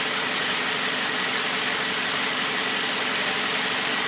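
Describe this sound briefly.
High-speed braiding machines running, their bobbin carriers circling: a loud, steady mechanical noise with a constant hum and a faint high whine held throughout.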